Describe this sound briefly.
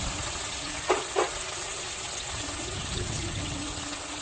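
Tomato and onion pieces sizzling in hot oil in a wok, a steady frying hiss. A few sharp clicks come through it.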